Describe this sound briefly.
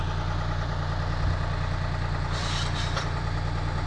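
Heavy construction machinery engine running steadily at a low hum while a crane lifts a steel roof truss, with short clicks now and then.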